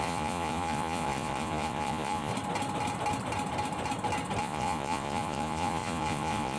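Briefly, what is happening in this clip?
Fishing boat's engine idling steadily, with a rapid, even chugging and a steady hum.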